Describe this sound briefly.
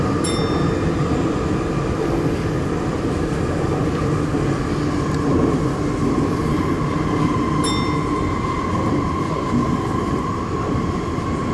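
Sendai Subway Tozai Line 2000 series linear-motor train running through a tunnel, heard from the cab: a steady rumble of wheels on rail.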